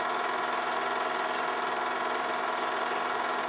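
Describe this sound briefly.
Cine film projector running: a steady mechanical whirr whose pitch and level hold constant throughout.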